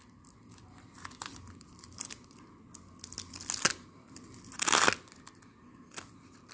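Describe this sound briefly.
Clear plastic blister pack of a microSD card and adapter being torn and pulled open: irregular crinkling with many sharp plastic crackles and snaps.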